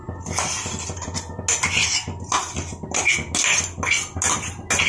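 Steel spoon scraping and tapping freshly grated coconut out of a steel container: a series of light metal clinks and scrapes, the sharpest about three and a half seconds in.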